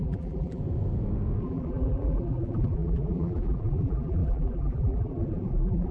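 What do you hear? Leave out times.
Volvo S60R's turbocharged five-cylinder, heard from inside the cabin, accelerating hard through the gears of its manual gearbox.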